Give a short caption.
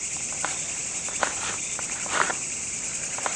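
Knife chopping green chillies on a cutting board: irregular sharp taps.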